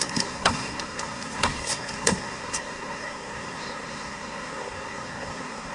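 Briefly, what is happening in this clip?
Chopping blows into wood.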